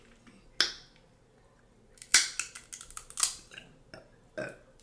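Snow crab leg shell cracking and snapping as it is broken apart by hand: several sharp cracks, the loudest about halfway through.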